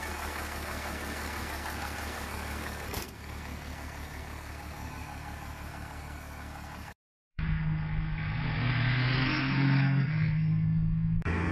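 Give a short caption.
Compound-turbocharged 12-valve Cummins inline-six diesel in a 1994 Dodge Ram 2500, with a 4-inch exhaust, idling steadily with a fast, even pulse.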